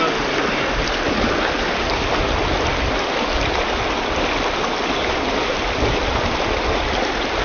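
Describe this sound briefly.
Small mountain creek running over a shallow riffle: a steady, even rush of flowing water, with a low uneven rumble underneath.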